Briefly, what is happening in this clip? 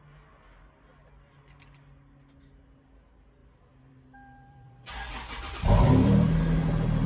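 Toyota 4Runner's 4.0-litre V6 starting.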